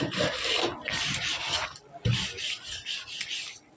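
Dish-washing scrub sponge, loaded with oil and toothpaste, rubbed back and forth over the black enamelled body and bed of a Singer sewing machine to clean off dirt. It makes a run of rasping scrubbing strokes, with a low bump a little past the middle.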